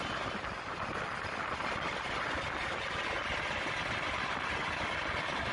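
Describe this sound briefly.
On-board riding sound of a Kawasaki Ninja RR's two-stroke single-cylinder engine running at cruising speed, mixed with steady wind and road noise on a wet road.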